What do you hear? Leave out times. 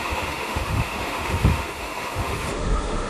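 Swollen, flood-high stream rushing and churning through a fish ladder below a weir: a steady wash of white water.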